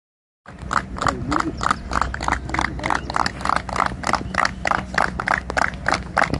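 A line of footballers clapping together in a steady rhythm, about three claps a second, starting just under a second in.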